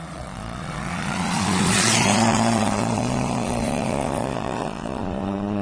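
Car engines running with a steady drone while a car drives past close by, its tyre and wind noise swelling to the loudest point about two seconds in and fading away. The engine note shifts to a new pitch about five seconds in.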